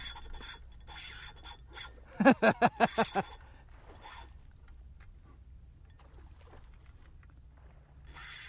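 Spinning reel's drag buzzing in a series of bursts as a hooked jack runs and strips line off the reel, loudest at the start and again near the end.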